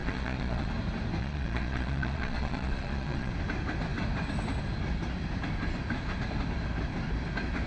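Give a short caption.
Freight train of covered hopper cars rolling steadily past, its steel wheels running on the rails in a continuous, even noise.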